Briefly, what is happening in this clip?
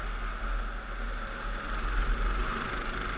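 Go-kart engine running at speed on track, its pitch falling and rising again and again as the kart brakes and accelerates through corners, over a steady low rumble.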